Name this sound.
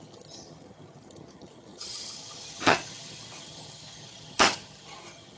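cleaver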